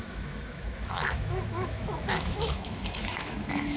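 A cat eating dry kibble from a plastic plate: scattered sharp crunching clicks from chewing, over a steady low rumble. A short wavering vocal sound runs from about a second in to the middle.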